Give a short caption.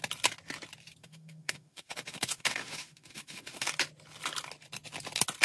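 Scissors snipping repeatedly through thin cardboard press-on nail packaging, many short quick cuts mixed with the rustle and crinkle of the card packs being handled. The scissors are damaged but still cutting.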